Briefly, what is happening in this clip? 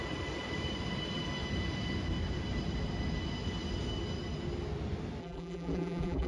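A train passing through a station.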